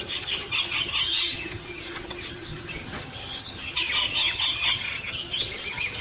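Quick scraping and clicking of small bata fish being scaled by hand against upright boti blades, several at once, with birds chirping now and then behind it.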